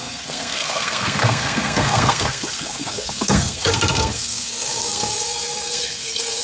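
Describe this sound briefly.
Kitchen tap running steadily into a metal pot of water while pieces of salted fish are rinsed and swished by hand, splashing. A few short knocks and clatters against the pot stand out here and there.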